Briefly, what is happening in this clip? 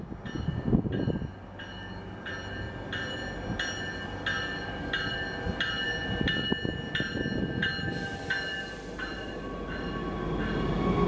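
Stadler diesel light rail train arriving.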